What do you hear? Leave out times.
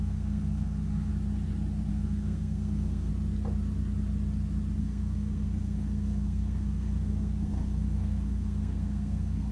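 Steady low hum of room background.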